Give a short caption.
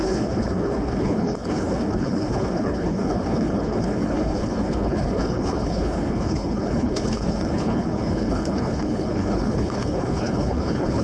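Steady cabin noise of an Airbus A321neo taxiing after landing: the engines at idle and the landing-gear wheels rumbling over the taxiway, with a steady low hum running through it.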